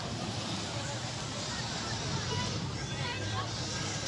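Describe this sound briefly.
Classic American cars running as they drive slowly past, a low engine sound under crowd chatter.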